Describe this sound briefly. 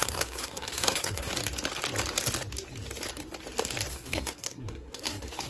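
Thin black plastic wrapping crinkling and rustling with irregular crackles as hands handle it and unwrap a bouquet of artificial roses.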